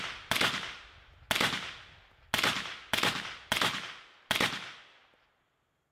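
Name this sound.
rifle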